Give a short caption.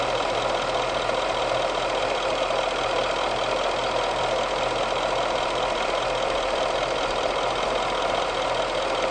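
2013 Jaguar XKR's 5.0-litre supercharged V8 idling steadily, heard close up under the open bonnet with the air conditioning on during a refrigerant recharge.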